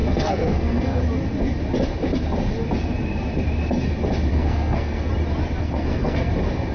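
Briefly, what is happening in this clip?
Steady low rumble of a moving vehicle heard from inside, with scattered rattles and clicks over it.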